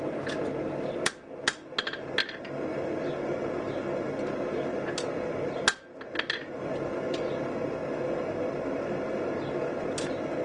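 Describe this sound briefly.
Hammer tapping a hot forged steel knife blade against the anvil: scattered single light strikes, a dozen or so, to straighten the blade after forging. A steady running noise sits under the strikes throughout.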